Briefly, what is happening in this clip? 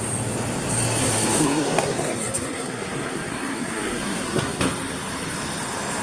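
Steady outdoor rumble of vehicle traffic.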